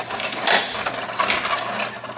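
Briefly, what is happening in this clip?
Hands working a plastic Bruder toy garbage truck.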